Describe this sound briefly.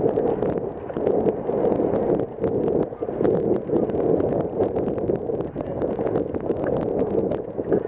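Indistinct shouting and calling of rugby players and spectators across the pitch, heard as a steady outdoor wash of voices with no clear words.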